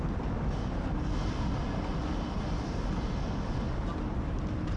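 City street ambience: a steady rumble of road traffic with faint voices of passers-by mixed in.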